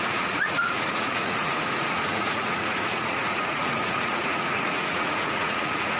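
Fiberglass mesh warp knitting machines running on a factory floor: a steady, dense mechanical din with a faint high whine. A brief high chirp sounds just under a second in.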